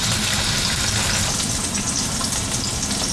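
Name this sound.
frying pan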